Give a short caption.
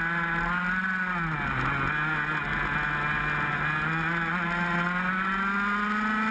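125 cc two-stroke racing kart engine at high revs, heard from on board.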